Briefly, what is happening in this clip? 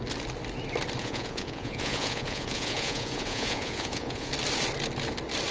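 Heavy rain pelting a car's windscreen and roof, heard from inside the moving car: a dense, steady hiss of drops with a low rumble of the car beneath.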